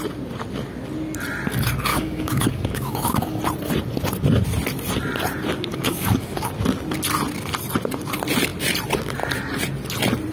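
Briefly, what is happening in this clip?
Freezer frost being bitten and chewed, crunching in irregular sharp crackles with a few louder snaps.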